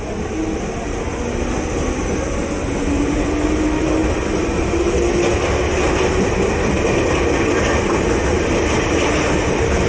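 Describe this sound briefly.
Former JR 205 series electric commuter train pulling away and passing close by, its motor whine rising steadily in pitch as it gathers speed over a steady rumble, with wheels clicking over rail joints.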